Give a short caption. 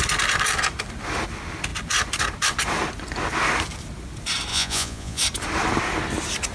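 Felt-tip marker rubbing and scratching as it is traced around the edge of an oval cardboard template onto sheet metal, in several strokes with short pauses between them.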